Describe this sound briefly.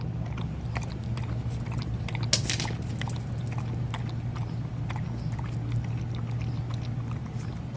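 Beagle lapping liquid from a bowl: a steady run of small wet clicks and slurps, with a low steady hum behind it.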